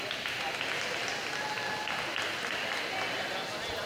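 Hall ambience in a busy gymnastics venue: indistinct voices murmuring, with scattered short sharp knocks all through.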